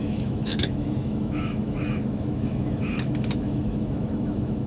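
Hand-eating sounds: rice and curry mixed by fingers, chewing and lip smacks, with a sharp click about a second in and a few quicker clicks a little after three seconds, over a steady low hum.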